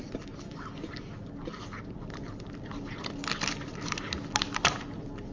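A cat eagerly chewing a salmon-flavoured 'chocolate' pet treat: faint, scattered crunches and mouth clicks, a few louder bites about three and a half to five seconds in.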